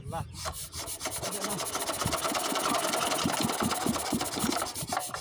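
Small single-cylinder diesel engine on an irrigation water pump being hand-cranked. A fast, even clatter builds for about four seconds and stops near the end without the engine running on.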